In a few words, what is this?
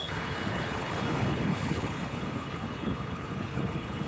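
traffic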